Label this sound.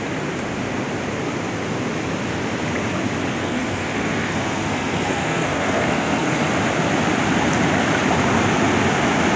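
floodwater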